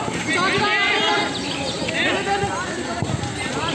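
Footballers shouting and calling to each other across an open pitch, voices rising to a high shout about a second in. A single sharp thump a little after three seconds in, a football being kicked.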